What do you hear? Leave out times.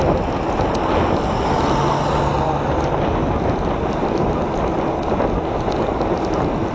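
Steady wind rush on the microphone of a camera moving along a road, mixed with road noise.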